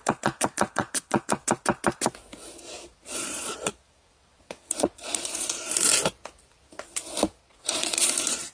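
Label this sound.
knife chopping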